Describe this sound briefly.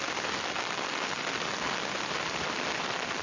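Heavy rain falling in a steady downpour: an even, unbroken hiss.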